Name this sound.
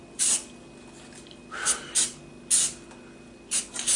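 spray can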